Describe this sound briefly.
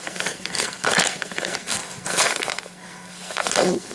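Glossy magazine pages crinkling and rustling in irregular bursts as a baby handles and mouths them.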